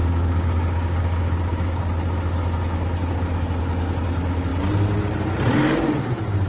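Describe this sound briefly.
BAW light truck's engine running steadily while its power take-off drives the hydraulic pump that raises the dump body.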